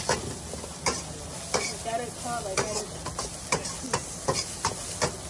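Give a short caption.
Chopped vegetables sizzling in a hot wok while a metal ladle stirs and scrapes them.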